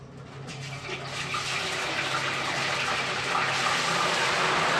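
Food tipped from a bag into a pot of hot oil, frying with a hiss that swells about a second in and then holds loud and steady.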